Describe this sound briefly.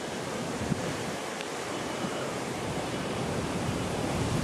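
Hurricane wind and torrential rain make a steady, heavy rushing noise, with wind buffeting the microphone.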